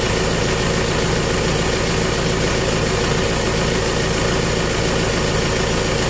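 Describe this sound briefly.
Light truck's engine idling steadily.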